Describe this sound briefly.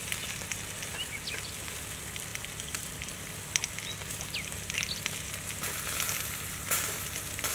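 Fish sizzling on hot clay tiles over a wood fire, a steady hiss with scattered pops and crackles.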